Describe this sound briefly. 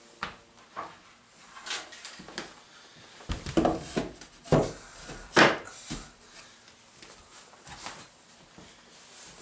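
Thick wooden planks knocking and clattering as they are dropped one after another onto a wooden sleigh frame.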